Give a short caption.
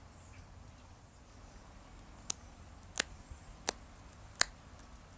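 Small flakes snapping off the edge of ancient Roman glass under a copper pressure flaker: about six sharp clicks, irregularly spaced.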